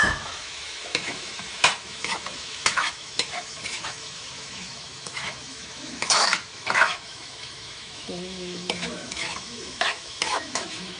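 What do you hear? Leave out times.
Meat and green peas sizzling in a metal wok, a steady frying hiss, while a metal spatula stirs them and scrapes and clacks against the pan again and again at an uneven pace.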